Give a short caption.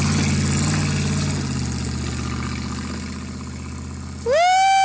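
The 351 V8 engine of a Jeep CJ7 works hard under load as the Jeep climbs a steep dirt hill.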